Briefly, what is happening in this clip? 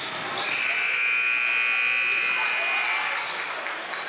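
Live sound of an indoor basketball game: players' and spectators' voices and a basketball dribbling on a hardwood gym floor.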